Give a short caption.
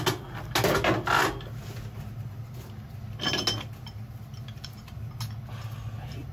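Scattered metallic clinks, knocks and rattles as tools and parts are handled inside a gas boiler's burner compartment, over a steady low hum.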